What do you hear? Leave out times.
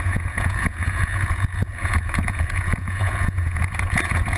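Mountain bike riding fast over a bumpy trail, heard through a camera clamped to the seat post: a steady low rumble with constant rattling knocks as the rear wheel and suspension take the bumps.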